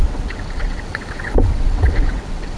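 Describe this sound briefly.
A hooked fish thrashing and splashing at the surface beside a plastic sit-on-top kayak, with irregular low thumps and knocks against the hull.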